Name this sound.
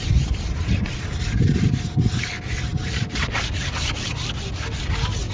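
sanding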